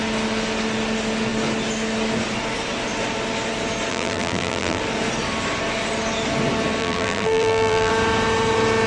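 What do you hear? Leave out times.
Hydraulic waste-paper baler running with its feed conveyor.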